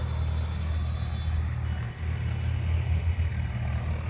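A steady low rumble that swells and eases, with a faint thin high tone in the first second and a half.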